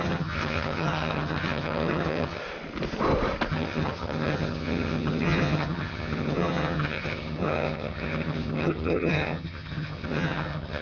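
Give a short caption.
YT Jeffsy 27.5 mountain bike descending a dirt singletrack at speed: tyre noise on the dirt, rattling and knocking of the bike over roots and rocks, and wind on the microphone.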